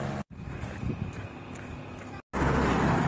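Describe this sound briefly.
Roadside traffic on a highway: motorcycles and other vehicles running and passing, their engine hum rising and falling.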